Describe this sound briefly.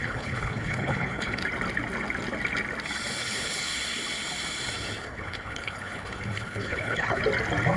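Scuba diver breathing through a regulator underwater.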